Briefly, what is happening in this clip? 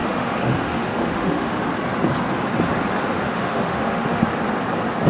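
Steady road and wind noise inside a moving car, its tyres hissing on a wet road.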